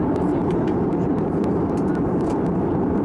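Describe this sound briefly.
Steady cabin noise inside an Airbus A320-200 in flight: the engines and the rush of air heard through the fuselage at a window seat over the wing, an even low rumble.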